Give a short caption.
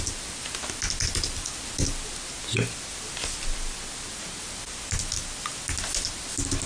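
Computer keyboard typing.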